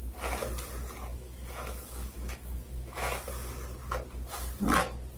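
Paddle brush and fingers working through long wet hair while detangling: faint, repeated soft scratchy strokes over a low steady hum.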